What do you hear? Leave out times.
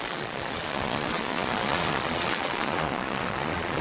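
Sea surf washing over shore rocks, mixed with wind buffeting the microphone: a steady rush of noise.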